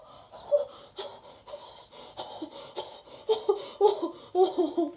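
A boy laughing in short, breathy bursts, faint at first and stronger from about two and a half seconds in.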